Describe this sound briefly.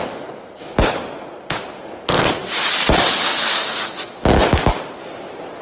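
Aerial firework shells going off: a string of sharp bangs, several in quick pairs or triples.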